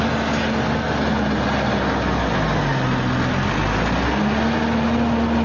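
Caterpillar 434F backhoe loader's diesel engine running loud and close; its revs sag for about a second and a half midway, then climb back.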